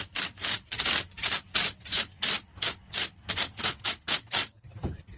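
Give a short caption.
A hand tool working the propeller's mounting bolts at the hub.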